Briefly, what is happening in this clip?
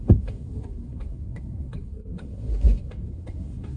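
Steady low hum inside a truck's cabin.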